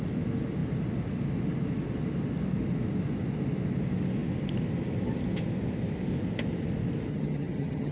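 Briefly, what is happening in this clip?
Steady drone of an Air Arabia airliner's jet engines and airflow heard inside the cabin on approach to landing, deep and even.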